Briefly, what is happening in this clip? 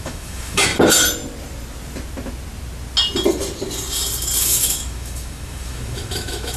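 Small hard objects clinking and tapping at irregular intervals as they are handled and set down.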